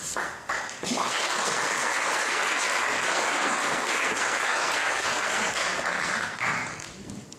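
Audience applauding: a few scattered claps, then full applause from about half a second in, dying away near the end.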